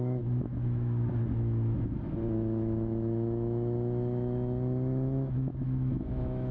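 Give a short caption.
Kawasaki Z900's inline-four through a LeoVince LV10 slip-on exhaust, heard onboard while riding: the engine note climbs under acceleration and drops back with each upshift, several times over.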